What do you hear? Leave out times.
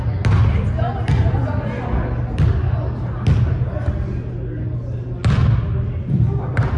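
Basketballs bouncing on a hardwood gym floor.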